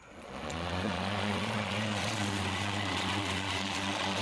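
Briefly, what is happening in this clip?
Craftsman V60 21-inch battery-powered lawn mower starting up.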